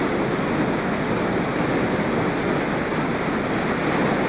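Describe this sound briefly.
Steady rushing wind noise on the microphone.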